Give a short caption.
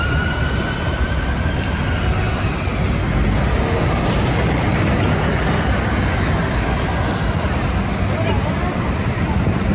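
An emergency vehicle's siren passing along a city street, heard over steady traffic rumble.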